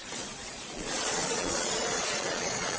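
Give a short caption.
Elevator ride: a steady rushing hiss with some rustling as the cab travels and its doors open.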